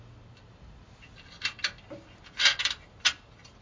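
Short metallic clicks and clinks of a steel bracket and its nuts being handled onto threaded mounting studs by hand, a few scattered taps in the second half with a quick cluster near the three-quarter mark.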